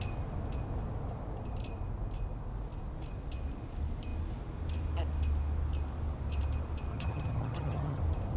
cologne, judengasse, fahnen im wind
abends vor dem kölner rathaus, fahnen flattern im wind, schritte und stimmen flanierender altstadtbesucher
soundmap nrw:
projekt :resonanzen - social ambiences/ listen to the people - in & outdoor
judengasse, vor dem rathaus, September 2008